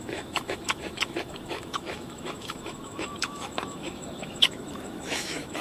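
Close chewing of a mouthful of raw cucumber: irregular crunches and wet mouth clicks.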